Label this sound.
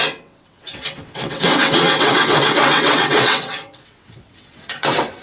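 metal cutting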